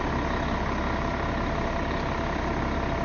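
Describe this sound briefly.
Diesel engine of a fire rescue truck running steadily at low speed, an even hum with a faint steady whine over it.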